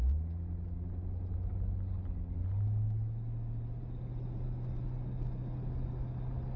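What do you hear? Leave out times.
1968 Ford Torino GT's V8 engine and road noise heard from inside the cabin while driving.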